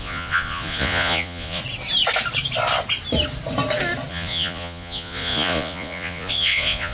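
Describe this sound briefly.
A flock of young chickens clucking, with short calls scattered through the whole stretch, over a few brief knocks and scrapes.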